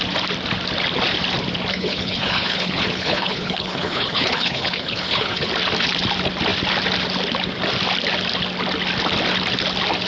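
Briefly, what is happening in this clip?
Water splashing and slapping against a canoe's hull as it moves over choppy water, a constant rushing hiss full of small irregular splashes, with wind on the microphone.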